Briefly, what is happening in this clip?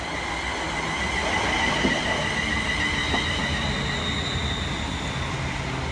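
London Northwestern Railway Class 350 Desiro electric multiple unit running along the platform, its traction motors whining over the rumble of wheels on rail.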